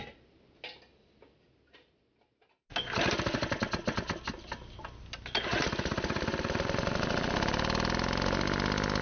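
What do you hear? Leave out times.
Scattered metallic clicks and knocks of hand tools and fasteners being worked on a Tecumseh HM80 engine's sheet-metal shroud.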